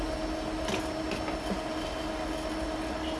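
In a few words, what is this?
printer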